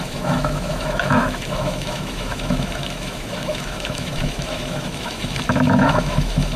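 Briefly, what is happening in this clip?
Muffled water sloshing and bubbling heard through an underwater camera's housing, with irregular knocks and bumps from handling.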